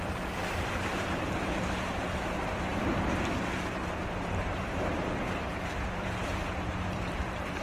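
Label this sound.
ship engine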